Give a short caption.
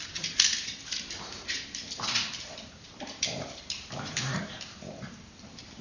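A pug and a chihuahua play-wrestling: irregular scuffling of paws on a dog bed and wood floor, with short low dog sounds several times.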